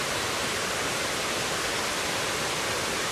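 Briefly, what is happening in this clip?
Mountain stream rushing over boulders in a small waterfall: a steady, even rush of water.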